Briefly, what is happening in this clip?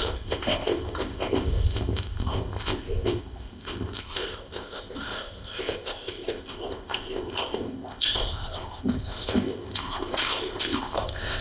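A person chewing and biting roasted chicken at close range: a dense run of short, irregular mouth clicks and crunches.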